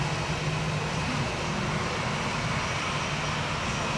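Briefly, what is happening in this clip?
Aircraft jet engines running steadily: an even rushing noise with a low steady hum underneath, unchanging throughout.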